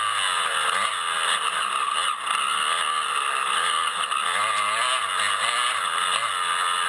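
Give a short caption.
Motocross dirt bike engine running hard, its pitch rising and falling without a break as the throttle opens and closes.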